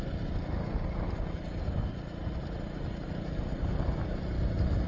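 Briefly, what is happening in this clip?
Steady noise of a motorcycle riding along a road.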